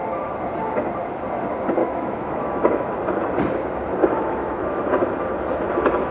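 Nanao Line local electric train approaching along the track: a steady run of wheels on rail with faint tones and scattered sharp clicks.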